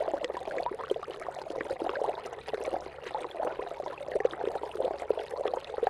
neoscenes: Mint Wash tributary snow melt
AZ, USA